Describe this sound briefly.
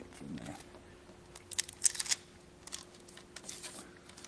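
Handling of a rolled card tube with a sellotaped, folded-in end: a few sharp clicks and short crinkles of card and tape.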